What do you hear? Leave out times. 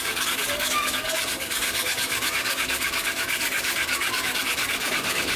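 Garlic cloves grated on a flat handheld metal grater: a fast, steady rasping scrape.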